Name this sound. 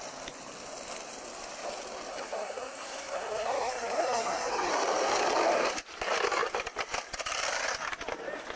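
skateboard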